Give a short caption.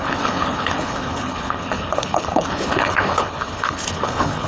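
1972 GMC pickup's door latch clicking open and someone climbing into the cab.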